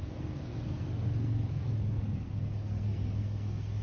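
An engine droning steadily in a low, even hum, which grows stronger about a second in.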